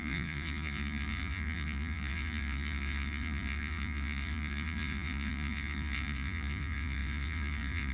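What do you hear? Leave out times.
BBV2+2 hovercraft's engine and propulsion fan running steadily under way, loud and close, with slight changes in pitch as the throttle varies.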